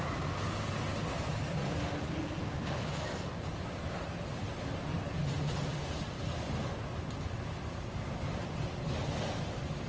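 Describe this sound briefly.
Loaded CSX autorack freight train rolling past, a steady rumble of steel wheels on the rails.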